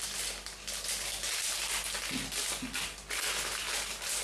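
Plastic wrap crinkling and rustling in the hands as a ball of fermented pork-and-cabbage mixture is wrapped tightly, in faint, irregular rustles about once a second.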